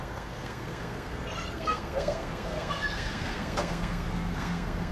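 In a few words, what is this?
child voice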